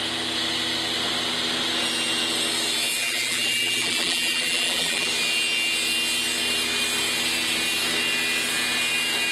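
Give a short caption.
Circular saw unit of a CNC wood router cutting lengthwise through a thick wooden panel: a steady sawing noise with a constant hum of the machine's motors underneath.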